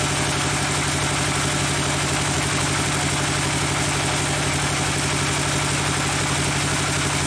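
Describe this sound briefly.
Sawmill band saw running with a steady machine drone.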